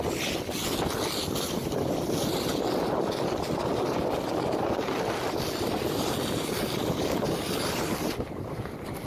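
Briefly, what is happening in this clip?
Wind buffeting the microphone and snow rushing under a sled during a fast ride downhill.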